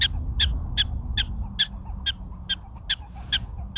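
Prairie dog giving its repeated alarm call: short, high-pitched barks about two and a half a second, kept up steadily, directed at people close to its burrow.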